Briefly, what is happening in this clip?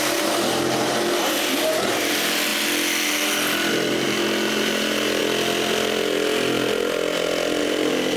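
Festool Carvex jigsaw sawing through a ski blank along its steel edge, cutting the ski's outline free of the surrounding laminate: a steady motor whine with the noise of the blade cutting.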